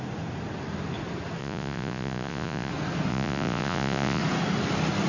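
Street traffic: a steady rush of passing motor vehicles with a low engine hum, growing gradually louder.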